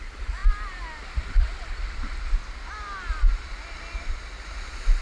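Shallow surf washing and fizzing over a sandy beach, with dull low thumps on the microphone every second or two.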